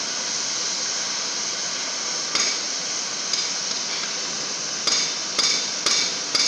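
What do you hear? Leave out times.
Three-torch oxy-fuel flame cutting head of a CNC gantry cutter hissing steadily as it bevel-cuts thick steel plate.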